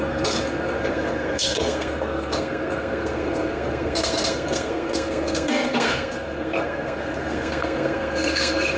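Steel ladle stirring and scraping raw potato cubes around a pressure cooker as they fry in masala, with irregular metal clinks and knocks, the sharpest about five and a half seconds in. A steady hum runs underneath.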